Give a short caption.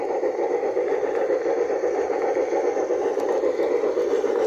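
Piko BR 80 G-scale model locomotive and its wagons running on garden railway track: a steady whirr and rattle of the motor, gears and wheels on the rails.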